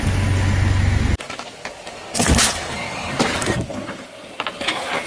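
A car tyre crushing a squash, with one sharp crack at the start over the car's low steady hum. After a sudden drop in level there is one loud thud about two and a half seconds in, then a few light clicks.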